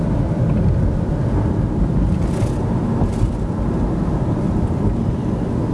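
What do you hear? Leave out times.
A car driving along a road, heard from inside.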